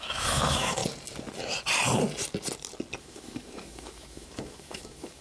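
Close-miked biting and chewing of a slice of frozen Hawaiian pizza. There are two louder crunches of the crust, the louder about two seconds in, followed by quieter chewing with small mouth clicks.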